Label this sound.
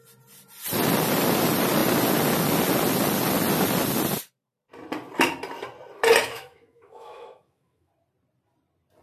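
pressure cooker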